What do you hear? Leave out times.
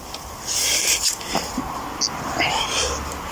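A man breathing hard through a burpee with push-ups.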